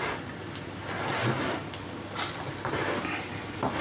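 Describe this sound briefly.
Spatula folding flour into whipped egg-and-sugar batter in a glass bowl.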